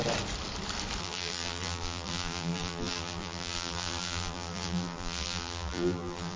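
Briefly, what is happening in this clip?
Disposable plastic gloves crinkling.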